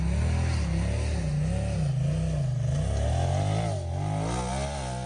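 Side-by-side UTV engine revving up and down over and over, about two swells a second, as on a low-speed crawl over rocks.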